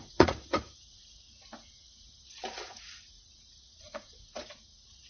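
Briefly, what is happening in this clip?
Sharp knocks and clicks of a plastic scoop and containers being handled.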